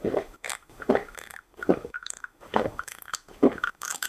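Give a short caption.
Close-miked gulps of Milkis, a carbonated milk soda, being drunk.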